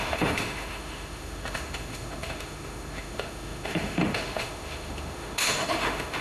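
Dull snap-off utility knife scraping and cutting through a thin cardboard box, in short scratchy strokes and small clicks with the cardboard rustling as it is handled. A sharp scrape about five and a half seconds in is the loudest.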